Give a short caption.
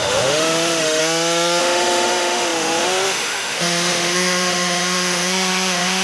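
Husqvarna two-stroke chainsaw being revved hard again and again, its pitch climbing and falling with each blip of the throttle, with a few stretches held steady at high revs.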